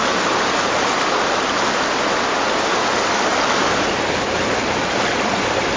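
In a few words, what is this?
river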